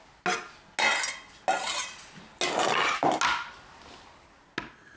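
Chef's knife knocking and scraping against a bamboo cutting board and a stainless steel bowl as diced pepper is pushed in: about six sharp knocks and clinks, some ringing briefly.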